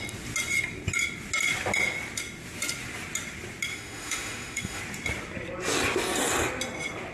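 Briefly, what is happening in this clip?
Chopsticks and spoons clicking and scraping against ceramic plates and bowls as people eat at a table, many small irregular knocks throughout.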